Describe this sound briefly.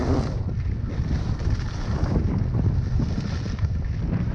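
Strong wind buffeting the microphone as a skier descends at speed, a loud low rumble mixed with the hiss and scrape of skis on snow that swells and fades with the turns.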